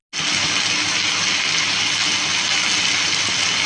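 Marinated chicken breast sizzling steadily on a hot ridged cast-iron grill pan over low heat. The sound cuts out for a moment just after the start.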